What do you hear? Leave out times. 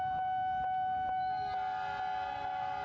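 A level-crossing warning alarm sounding one steady high tone without a break.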